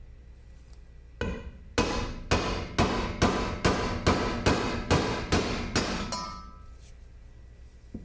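A mallet striking a metal seal driver about a dozen times, roughly two blows a second, each with a short metallic ring, driving an oil seal into the bore of a motorcycle primary case cover. The blows stop about six seconds in.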